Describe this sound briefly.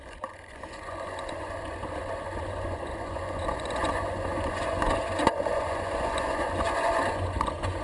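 Mountain bike ridden downhill on a rough dirt trail, heard from a bike-mounted action camera.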